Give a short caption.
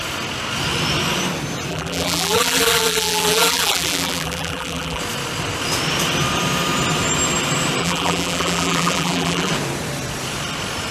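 Chainsaw at work in tree trimming, revving up and dropping back again and again. Each rev climbs, holds briefly and falls.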